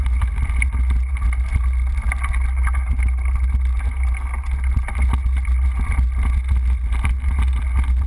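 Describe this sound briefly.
Wind buffeting the microphone of a camera riding along on a mountain bike on a dirt trail: a loud, steady low rumble, with a few sharp clicks and rattles as the bike goes over bumps.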